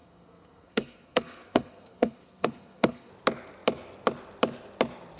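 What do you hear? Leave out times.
A wooden stick used as a baton knocking on the spine of a Mora Bushcraft carbon-steel knife, driving the blade down through a thick stick.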